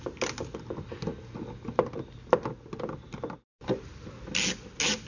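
A 3/8-inch drive ratchet with a T30 Torx bit tightening the tail light mounting bolts: a series of short ratcheting strokes and clicks, broken by a brief gap, then a quicker run of strokes about three a second.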